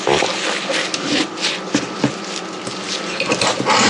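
Plastic disposable glove crinkling and dry seasoned flour rustling as a gloved hand works the mixture on a ceramic plate, with scattered light clicks. A louder crinkling rustle comes about four seconds in.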